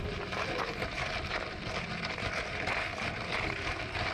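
Footsteps crunching on loose gravel: a dense, irregular crackle of small stone clicks.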